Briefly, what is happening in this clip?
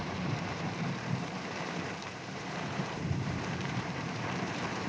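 Heavy rain pouring steadily in a severe thunderstorm.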